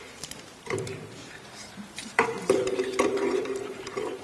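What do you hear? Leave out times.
Handling noise close to a podium microphone: scattered clicks and light knocks of a drinking glass and tissues being handled.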